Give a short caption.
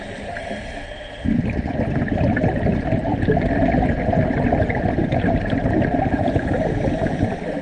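Scuba diver breathing underwater on a regulator: rumbling, gurgling exhalation bubbles in long stretches.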